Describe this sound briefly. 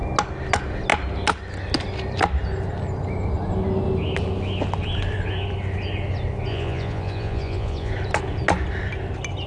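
Batoning: a wooden baton knocks on the spine of a knife to drive it into the edge of a sweet chestnut billet, splitting off the corners.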